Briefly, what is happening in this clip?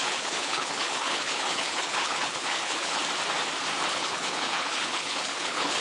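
Small hailstones and rain pelting clay roof tiles in a dense, steady clatter of countless tiny impacts.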